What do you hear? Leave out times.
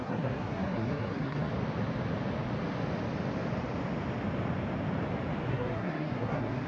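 Steady rushing noise, even throughout, with no distinct sounds standing out of it.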